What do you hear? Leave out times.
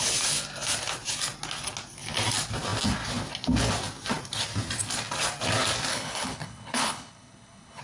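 Paper sheets being handled and rustled on a desk.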